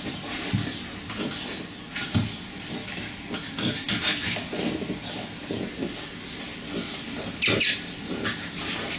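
Chow Chow puppies play-wrestling on a tile floor: scattered scuffling and claw clicks, with a sharp high squeak about seven and a half seconds in.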